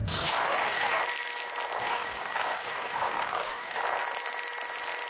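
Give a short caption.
Stick-welding arc on a 3/32-inch electrode, laying the cap pass on pipe.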